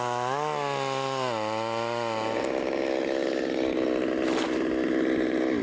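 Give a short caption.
Chainsaw cutting through maple wood, its engine note sagging under load and picking back up over and over as the chain bites and frees.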